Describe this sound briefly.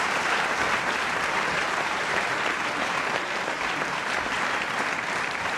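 Audience applauding steadily after a stand-up comedy set, slowly easing off.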